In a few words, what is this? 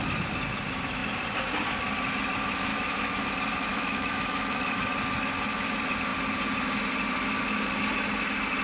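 bulldozer engine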